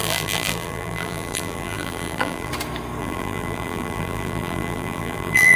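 Over-the-range microwave oven running with a steady hum through the last seconds of its countdown, with a few faint ticks. Near the end it shuts off and gives one long, high beep to signal that the cook cycle is finished.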